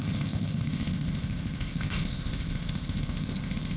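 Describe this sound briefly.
A 125cc quad bike's single-cylinder four-stroke engine running, mostly at idle, with a few rises in pitch as the throttle is opened.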